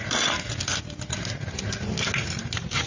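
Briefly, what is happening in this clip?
A few separate light metallic clinks and taps of small motorcycle drum-brake parts and a spanner being handled on a concrete floor while the brake shoe assembly is taken apart.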